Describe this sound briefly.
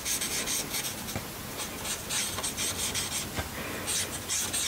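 Stampin' Blends alcohol marker nib rubbing over stamped paper in short, irregular strokes, a faint scratching as the lighter smoky slate shade is worked over the darker one to blend the shading.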